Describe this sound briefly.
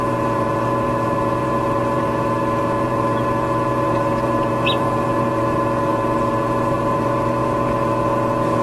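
Steady electrical hum of an egg incubator, several tones held level, with a few faint, brief high chirps: the chick peeping inside its pipped egg.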